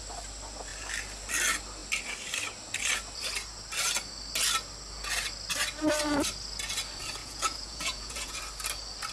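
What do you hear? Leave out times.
Steady high-pitched insect chorus.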